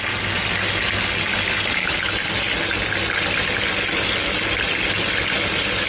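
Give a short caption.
Marinated pork chop frying in hot oil in a frying pan: a steady sizzle of many small crackling pops.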